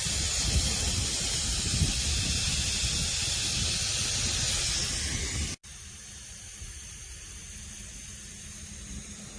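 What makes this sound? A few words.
tyre deflating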